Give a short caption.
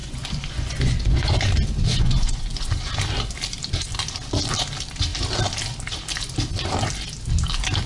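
A hand kneading soft, oily flour-and-water dough in a ceramic bowl: uneven wet squishing and slapping as the olive oil is worked in.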